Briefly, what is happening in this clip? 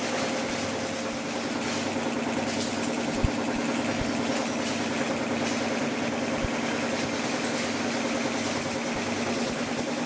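Factory machinery running steadily: an unbroken mechanical hum over a wide noise, with a few sharp knocks.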